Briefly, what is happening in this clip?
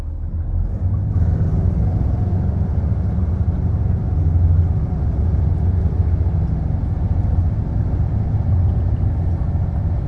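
Onboard running sound of a KiHa 48 500-series diesel railcar.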